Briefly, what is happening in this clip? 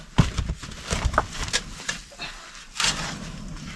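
A mattock chopping into rocky, earthy ground.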